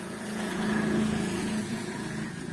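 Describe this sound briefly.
A small-engined vehicle running past.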